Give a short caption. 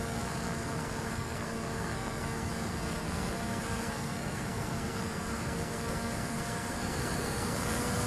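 Steady drone of a small RC plane's electric motor and propeller in flight, heard with hiss over the video link.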